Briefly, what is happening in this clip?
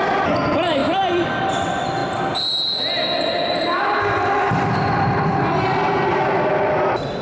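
Futsal game sounds in a large sports hall: players' indistinct shouts and calls, with the ball being struck and bouncing on the court, all echoing in the hall.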